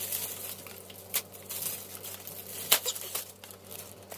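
Plastic packaging being handled and crinkled, with a few sharp crackles, the loudest about three seconds in, over a steady low hum.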